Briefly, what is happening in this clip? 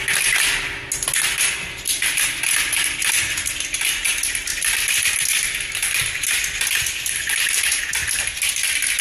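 Contemporary chamber ensemble playing a dense, rapid patter of dry clicks and taps, mostly high-pitched, made with extended playing techniques.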